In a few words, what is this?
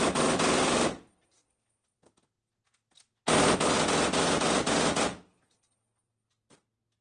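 rifle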